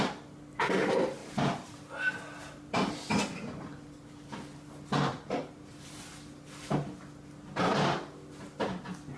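A toddler eating with her fingers from a stainless steel bowl on a high-chair tray: irregular knocks and clicks of hands and bowl, about a dozen over ten seconds, the loudest near the end. A steady low hum runs underneath.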